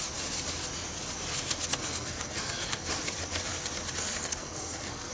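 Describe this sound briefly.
Stiff-bristled wheel brush scrubbing a wet alloy wheel rim and spokes: a continuous scratchy rubbing with many quick scrapes as the bristles work loosened brake dust off the wheel.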